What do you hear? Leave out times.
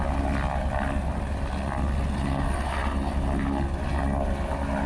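Helicopter on the ground with its engine running and main rotor turning: a steady, unbroken running sound with a deep rumble and a constant mechanical tone.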